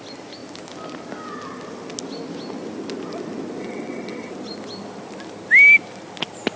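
A person's short rising whistle about five and a half seconds in, the loudest sound, over faint small bird chirps. A few sharp clicks follow the whistle.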